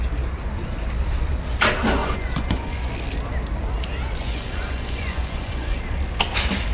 köln, mediapark, bridge - bmx bikers practising
BMX bikers jumping up and down on a metal railing (binaural, use headphones!)
Köln, Deutschland, October 2010